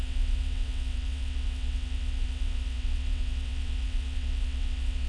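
Steady low electrical hum with faint hiss, unchanging throughout, typical of mains hum picked up by the recording microphone; no other sound.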